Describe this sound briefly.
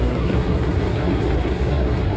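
Steady low rumble of a large airport terminal hall, the hum of its air handling and distant activity, with no distinct events.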